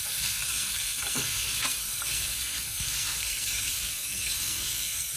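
Beef steak frying in butter and oil in a nonstick pan: a steady sizzle, with a couple of faint pops about a second and a half to one and a half seconds in.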